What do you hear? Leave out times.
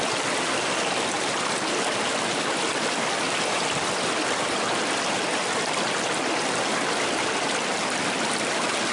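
A stream of running water, a steady, unbroken rush.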